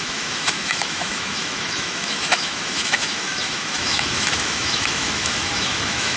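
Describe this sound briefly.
Knife slicing a watermelon on a plate.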